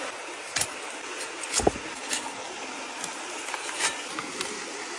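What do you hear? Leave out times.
Steady rush of a small forest stream and waterfall, with a few sharp clicks and knocks of wooden skewers and a knife being handled on a wooden board.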